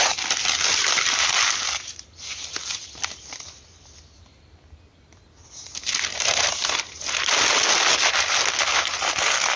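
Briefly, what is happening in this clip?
A sheet of newspaper being crumpled by hand into a ball.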